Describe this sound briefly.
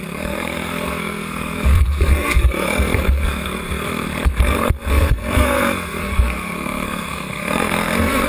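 Dirt bike engine revving up and down as the bike is ridden over rough trail, with knocks and clatter from the bike over bumps and low rumbling on the bike-mounted camera's microphone.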